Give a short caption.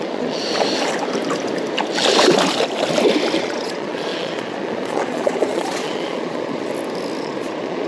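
Steady rush of a river's flowing current, with a few short, sharper splashes on top.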